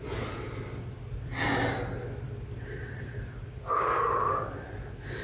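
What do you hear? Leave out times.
A woman's quiet breaths while exercising: four separate puffs of breath.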